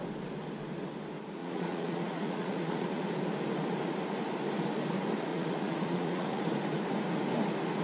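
Steady rushing of a shallow, rocky river's current, growing a little louder about one and a half seconds in.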